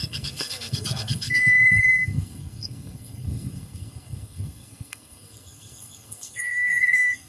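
Bird calls: a quick rattling series of pitched notes, then two clear, slightly wavering whistled notes, each just under a second long and several seconds apart, over a low rustling rumble.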